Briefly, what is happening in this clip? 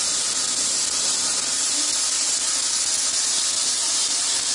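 Strata AdvanceCut125 120A inverter plasma cutter's handheld torch cutting through 30 mm steel plate.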